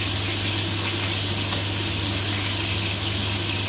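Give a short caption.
Boiled pork loin steaks frying in oil in a pan, a steady sizzle with a few small pops, over a steady low hum.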